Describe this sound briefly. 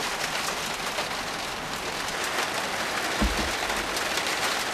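Heavy rain beating on a car's roof and windows, heard from inside the car as a steady hiss and patter.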